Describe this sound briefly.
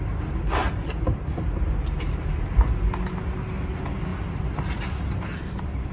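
Pages of a hardcover picture book turned by hand: paper rustling and brushing.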